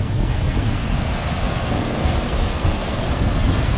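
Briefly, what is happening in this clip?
Steady rush of a tall free-falling waterfall close by, its water crashing down continuously, with wind and spray buffeting the microphone.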